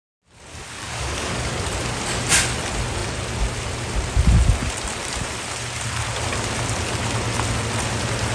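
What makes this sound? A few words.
rain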